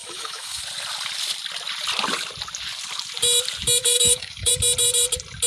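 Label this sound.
electrofishing rig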